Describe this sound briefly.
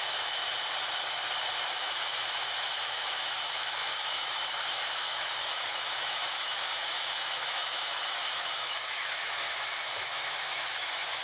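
Sawmill band saw running steadily and ripping long wooden planks: a loud, continuous noisy whine with a steady high tone.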